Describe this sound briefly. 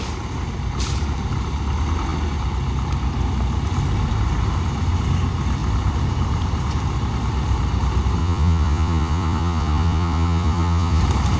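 Engines of Mahindra off-road jeeps, an MM540 and a Thar, running steadily as they crawl up a rough dirt trail, the low rumble slowly growing louder as they approach.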